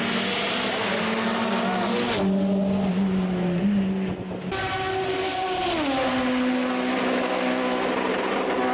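Racing car engine running at high revs on a hill-climb course, its pitch dropping in steps several times as it changes gear.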